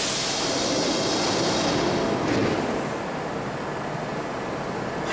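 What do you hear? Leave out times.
Osaka Metro Chuo Line subway train moving through the underground platform.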